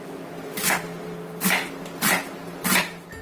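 Chef's knife chopping an onion on a wooden cutting board: several sharp knocks of the blade striking the board, starting about half a second in and coming a little under a second apart.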